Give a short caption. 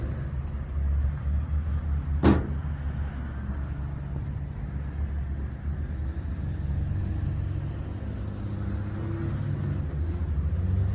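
Diesel engine running at a steady speed, a low even drone.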